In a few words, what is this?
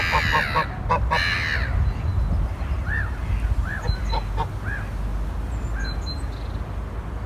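gull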